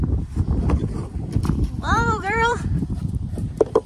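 A spooked horse's hooves thudding and scuffing on a dirt pen floor as she trots off. About halfway through comes a short two-part call that rises and falls, and there are a couple of sharp knocks near the end.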